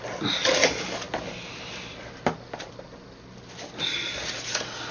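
Cardboard and plastic toy packaging being handled and rustled, in irregular bursts with a sharp click about halfway through and a couple of brief squeaks.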